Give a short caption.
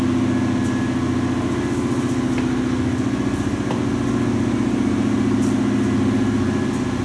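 Vintage Otis freight traction elevator's machine running as the car travels: a loud, steady motor hum with a faint higher whine over it.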